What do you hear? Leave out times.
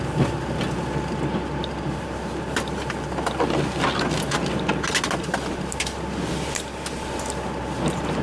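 Snow-plow truck running, heard from inside the cab while plowing.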